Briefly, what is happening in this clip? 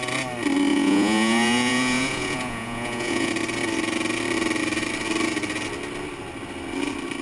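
Honda CR85 two-stroke dirt bike engine under the rider, revving hard and easing off.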